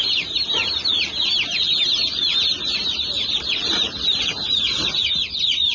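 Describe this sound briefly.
A crowd of day-old chicks peeping without a break: many overlapping high, falling peeps. A few faint knocks of handling sound underneath.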